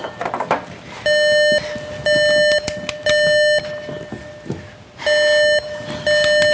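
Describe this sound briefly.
Fire alarm beeping in the temporal-three evacuation pattern.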